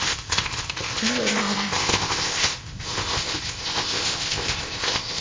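Bubble wrap and plastic packaging crinkling and rustling as it is unwrapped by hand. A short vocal sound comes about a second in.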